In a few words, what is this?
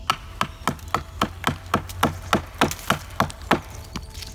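batoning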